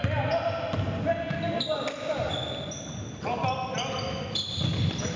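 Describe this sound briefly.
Live basketball game sounds in a gymnasium: a basketball bouncing on the hardwood court, sneakers squeaking, and players calling out, all with the echo of a large hall.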